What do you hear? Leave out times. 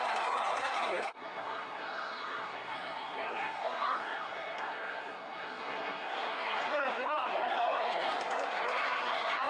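Football stadium crowd.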